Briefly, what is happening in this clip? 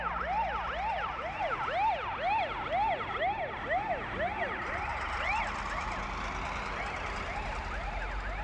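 Sirens of two Russian fire trucks on an emergency run, each a fast rising-and-falling yelp, overlapping at different pitches. They grow louder as the trucks approach and pass.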